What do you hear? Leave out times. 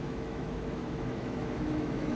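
Steady mechanical hum and hiss, with one constant tone in it and no distinct events.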